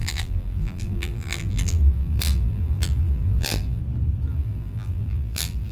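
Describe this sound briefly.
Small metal parts of a mortise lever lock being handled: irregular light clicks and taps from the key and the lock's levers, with a few sharper clicks scattered through.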